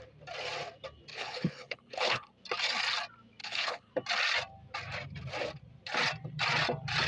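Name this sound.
concrete scraping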